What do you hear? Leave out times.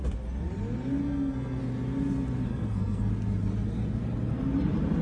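Pagani supercar's Mercedes-AMG V12 heard from inside the cabin while driving.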